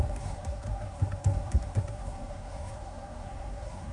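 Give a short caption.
Computer keyboard keys clicking in a scattered run of keystrokes as a word is typed, over a steady electrical hum.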